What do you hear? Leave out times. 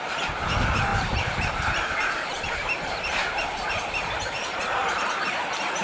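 Birds calling in a mangrove.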